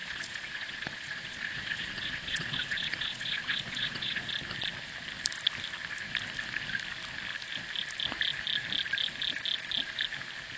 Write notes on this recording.
exploring sound territories beyond common human hearing. underwater sounds via hydrophones and vlf/air electricity via diy electromagnetic antenna Priezor